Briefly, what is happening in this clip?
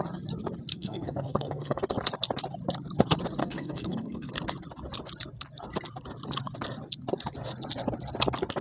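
A person chewing and smacking their lips close to a clip-on microphone while eating rice and fried fish by hand, with many small wet mouth clicks.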